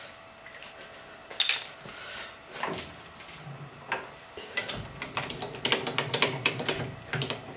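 Irregular metal clicks and clatter of a hand working a three-jaw lathe chuck and resetting the steel bar in it, with a few separate knocks early on giving way to a quick run of clicks about four and a half seconds in.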